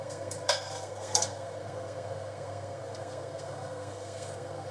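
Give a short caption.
Water being scooped out of a stainless steel pot.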